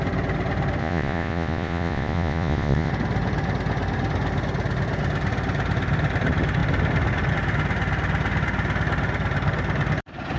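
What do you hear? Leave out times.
Massey Ferguson 292 tractor's diesel engine running steadily.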